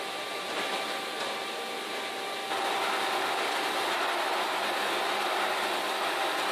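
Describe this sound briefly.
Stone-working machinery running steadily with a constant whine, with scattered clicks and knocks.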